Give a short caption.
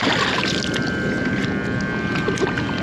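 Water sloshing and splashing around a wading angler and his landing net in shallow bay water, with a few louder splashes spaced through.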